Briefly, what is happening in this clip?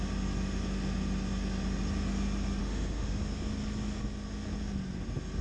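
Snowmobile engine running steadily while riding along a trail, its drone easing off and picking up again briefly a few times.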